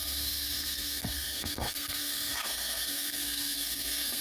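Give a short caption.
Steady high hiss of outdoor ambience, with a few faint short squeaks from long-tailed macaques and a handful of sharp clicks or taps.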